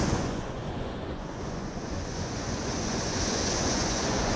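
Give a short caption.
Surf breaking and washing over the rocks of a jetty.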